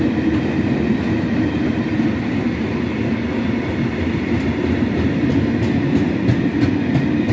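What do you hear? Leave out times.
Freight train of Eanos and Eas bogie open wagons rolling past close by: a steady rumble of steel wheels on rail.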